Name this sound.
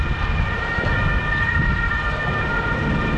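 horn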